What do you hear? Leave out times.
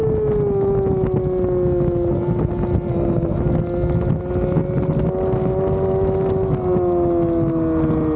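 Yamaha R6's inline-four engine running at high revs under racing load.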